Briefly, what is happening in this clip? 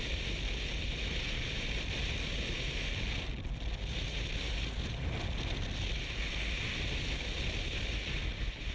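Steady wind rush on the microphone and road noise from a Kawasaki Versys 650 riding at road speed, with the parallel-twin engine droning underneath.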